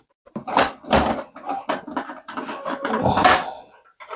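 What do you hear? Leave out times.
Plastic clicks, taps and rattles from the back cover of an Epson L1300 inkjet printer being unscrewed and pulled off.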